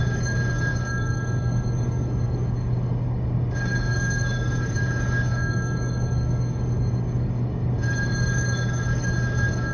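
Bell of an old rotary desk telephone ringing in a regular cadence of about two seconds on and four off. One ring ends about half a second in, then two full rings follow. A steady low hum runs underneath.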